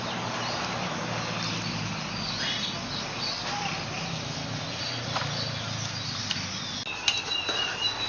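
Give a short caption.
Birds chirping in short, scattered calls over a steady background rush, with a few light clicks.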